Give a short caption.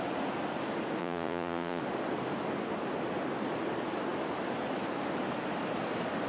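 Waterfall rushing: a loud, steady, unbroken noise of falling water.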